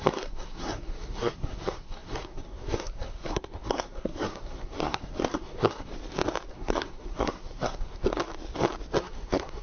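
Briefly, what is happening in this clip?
Chewing a mouthful of shaved ice dusted with matcha powder.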